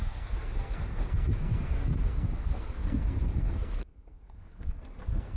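Wind buffeting the camera microphone in uneven, rumbling gusts at the shoreline; about four seconds in it drops suddenly to a much quieter background.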